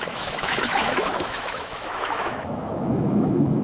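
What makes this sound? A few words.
water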